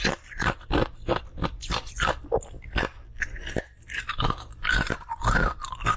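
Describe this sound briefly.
A person biting and chewing chunks of ice close to a clip-on microphone.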